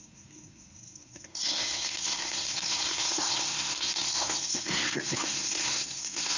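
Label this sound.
frying food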